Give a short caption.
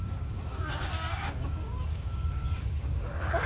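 A flock of hens clucking and calling while they feed, in three bouts of rising calls.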